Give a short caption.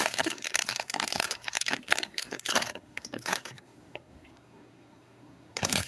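Rapid rustling, crackling clicks.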